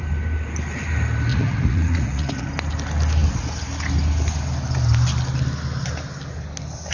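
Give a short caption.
A steady low rumble, with scattered short clicks and rustles.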